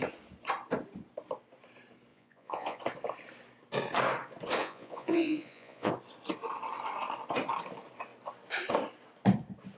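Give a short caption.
Cardboard toy-set box being opened and handled: a string of rustles, scrapes and sharp clicks of cardboard.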